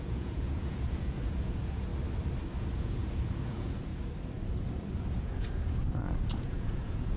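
Insects trilling in one steady high-pitched drone, over a low rumble, with a single sharp click near the end.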